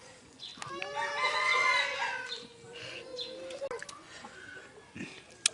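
A rooster crowing once, a long drawn-out call starting about half a second in, with a few sharp light clicks later.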